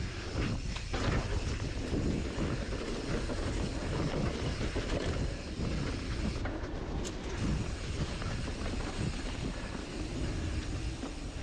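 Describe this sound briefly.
Norco Torrent steel hardtail mountain bike riding a dirt singletrack: a steady rumble and rattle of the tyres and frame over dirt and roots, with wind buffeting the camera microphone.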